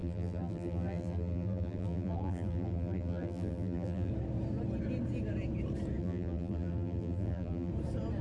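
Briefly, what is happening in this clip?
Tour coach driving at motorway speed, heard from inside: a steady low rumble of engine and road noise.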